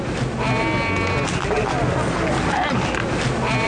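Livestock calling in a market: two long, drawn-out cries, the first about half a second in and the second starting near the end, over a murmur of voices.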